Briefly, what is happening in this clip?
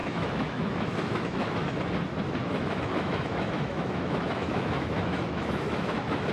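Freight train cars rolling past: a steady rumble of steel wheels on rail with the clickety-clack of wheels passing over rail joints.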